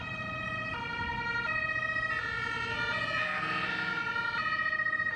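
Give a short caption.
Several German fire engines' two-tone sirens (Martinshorn) sounding together, each alternating between a high and a low tone and overlapping out of step with the others. Under them runs the low rumble of the trucks' diesel engines as the convoy drives past.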